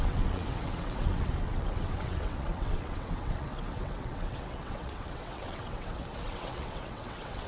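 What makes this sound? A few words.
microphone noise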